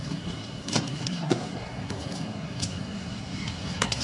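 Screwdriver working the metal terminal screws of a magnetic contactor, giving a few sharp metallic clicks about one, one and a half and three seconds in, over a steady low background hum.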